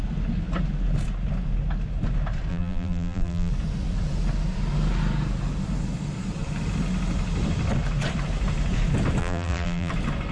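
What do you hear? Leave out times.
Steady low rumble of road traffic.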